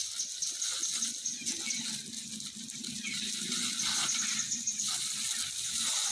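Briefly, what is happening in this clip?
Steady high-pitched insect buzzing with a fast, even pulse.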